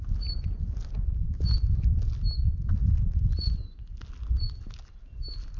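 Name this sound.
footsteps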